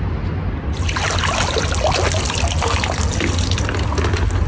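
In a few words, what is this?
pool skimmer net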